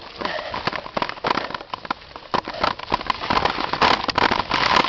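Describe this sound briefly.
Mountain bike descending a rough forest trail: a dense, irregular clatter of clicks and knocks as the bike and camera rattle over bumps, over a rushing noise that swells and fades with speed.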